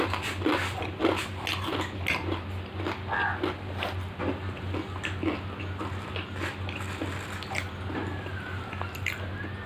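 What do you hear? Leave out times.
A person biting and chewing crunchy food close to the microphone: irregular crisp crunches all through.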